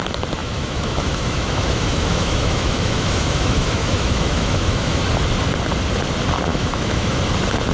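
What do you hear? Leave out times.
Heavy typhoon rain pouring down in strong wind, with gusts that rumble low and rise and fall.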